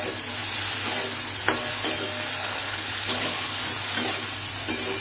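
Potatoes, bitter gourd and tomatoes sizzling in mustard oil in a metal wok while a metal spatula stirs them, with a steady hiss and several sharp clinks and scrapes of the spatula against the pan.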